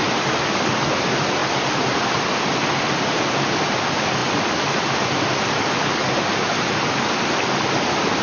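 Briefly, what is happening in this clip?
Steady rushing and splashing of a small waterfall pouring over rocks into a stream pool.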